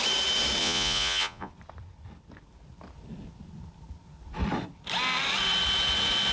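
Cordless drill running into ash boards twice, each run about two seconds long, its motor whine rising in pitch as it spins up and then holding steady. A short knock near the end.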